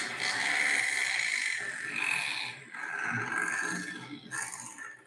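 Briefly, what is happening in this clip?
Recorded razorbill calls played back.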